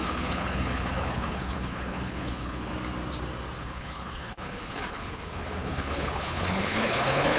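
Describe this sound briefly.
Tuned cars accelerating hard away one after another: a BMW 1 Series hatchback, an Audi S3 saloon and an Opel Insignia. Each engine's note climbs steeply and drops back at a gear change.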